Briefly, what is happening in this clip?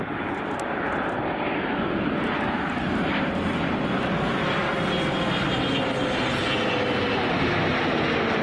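Large twin-engine business jet climbing out after takeoff with its rear-mounted turbofans at climb power.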